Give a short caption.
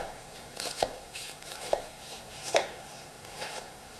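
A ceramic kitchen knife cutting through the crisp, flaky lattice crust of a baked apple pie: a series of short, crisp crackles.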